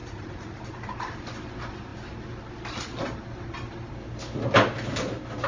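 Kitchen handling noises: scattered knocks and clatters, the loudest about five seconds in, over a steady low hum.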